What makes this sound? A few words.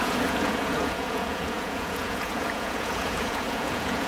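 waves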